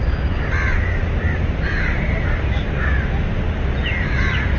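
Crows cawing repeatedly, a call every second or so, over a steady low background hum.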